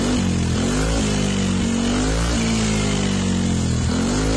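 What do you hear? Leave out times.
Yamaha NMAX scooter's single-cylinder engine breathing through an Arrow racing muffler made for the Kawasaki Z800.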